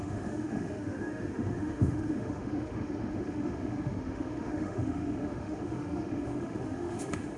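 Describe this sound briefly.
Light single-engine propeller aircraft's engine and propeller running with a steady drone as the plane rolls along the runway.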